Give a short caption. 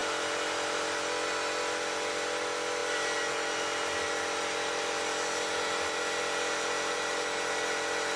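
CNC router's rotary-tool spindle running steadily, its 5 mm end mill milling through 5 mm aluminium plate.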